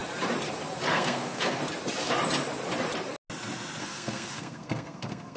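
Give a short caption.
Large old twin-cylinder engine with big flywheels running, a steady beat of exhaust strokes over a loud hiss.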